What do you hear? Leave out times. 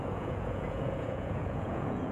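Steady rumble of a fishing boat's engine running at low speed, mixed with wind and water noise, with a faint steady hum under it.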